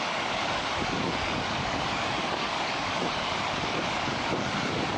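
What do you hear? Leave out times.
San Rafael Falls, a large waterfall, pouring over a cliff: a loud, steady, even rush of falling water and spray.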